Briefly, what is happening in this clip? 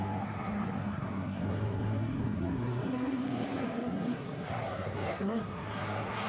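Rally car engines revving hard and falling back, rising and dropping in pitch with gear changes and throttle lifts, as several cars in turn drive a wet circuit section.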